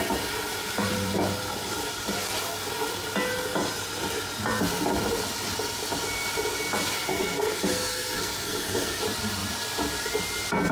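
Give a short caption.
Chopped onion, garlic, celery and carrots sizzling in olive oil in a soup pot, with a spoon stirring them and knocking against the pot now and then.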